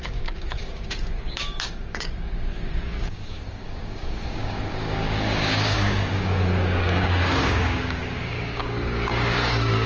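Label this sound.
passing vehicle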